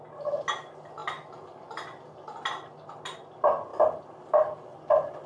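A metal spoon clinking lightly against a pan and a tub every half second or so, then five louder knocks against the saucepan while chopped aromatics are stirred in to sauté.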